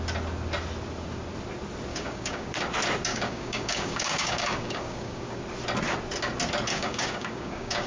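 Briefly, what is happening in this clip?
Hands working flexible water-cooling tubing through a metal PC case, making an irregular run of light clicks, taps and scrapes.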